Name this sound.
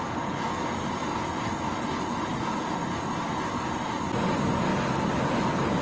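blow torch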